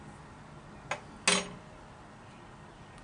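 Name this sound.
spoon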